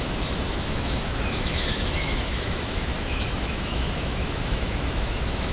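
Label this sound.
duck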